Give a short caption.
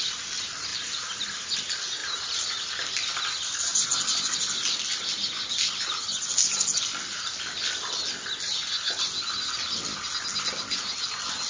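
Steady hiss of light rain, with hummingbirds buzzing and chittering in three short, louder high-pitched flurries.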